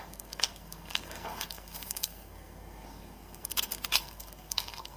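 Foil wrapper of a Kinder Surprise egg crinkling as it is handled, in scattered short crackles with a denser run of sharper crackles near the end.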